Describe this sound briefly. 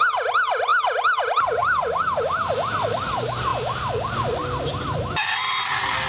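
Ambulance siren in fast yelp mode.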